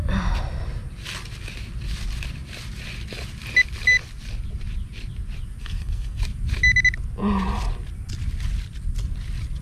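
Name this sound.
metal detector pinpointer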